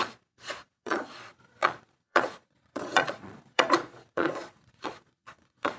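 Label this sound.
spoon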